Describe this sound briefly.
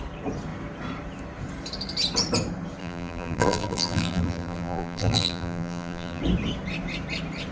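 Birds chirping on and off, with a few sharp taps and clinks from handling on a metal sheet.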